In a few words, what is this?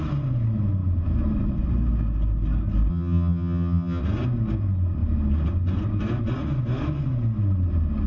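car engine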